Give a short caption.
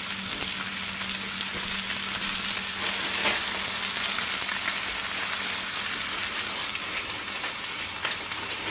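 Chuck roast searing in butter in a braising pan: a steady sizzle, with a few sharper pops of spattering fat.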